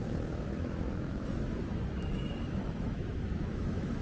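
Steady low rumble of road traffic with vehicle engines running.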